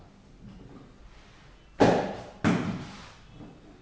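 Two sharp thumps about two-thirds of a second apart, each dying away quickly, as hands handle a stack of rolled dough sheets on a floured work surface.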